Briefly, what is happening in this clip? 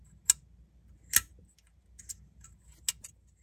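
Sharp plastic clicks and snaps from a PopSockets PopPuck fidget toy as its pucks are pushed, popped out and snapped back in.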